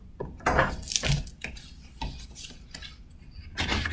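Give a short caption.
Pages of a large hardcover picture book being turned and the book handled on the table: scattered soft paper rustles and light knocks, in a few short clusters.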